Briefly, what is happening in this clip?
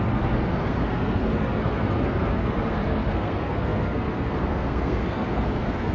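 Steady low rumble of city street traffic.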